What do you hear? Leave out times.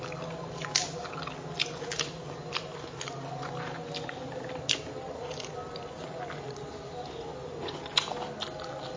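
Close-up eating sounds of matoa fruit: the thin rinds crack and snap in scattered small clicks as they are peeled by hand, along with chewing of the juicy flesh.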